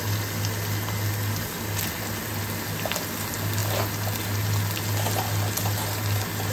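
Minced pork and sliced hotdog sizzling in a frying pan, with a few light ticks and a steady low hum underneath.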